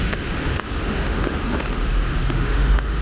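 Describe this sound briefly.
Road traffic on a rainy city street: a steady low rumble with an even hiss.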